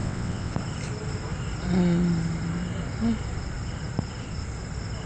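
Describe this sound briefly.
Night insects chirring steadily in high, even tones.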